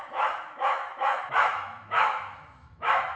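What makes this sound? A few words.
dog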